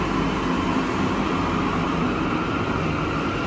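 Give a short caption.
Cabin noise inside an Alstom NS-16 rubber-tyred metro train running between stations: a steady rolling rumble with the whine of the traction motors, whose tones drift slowly in pitch.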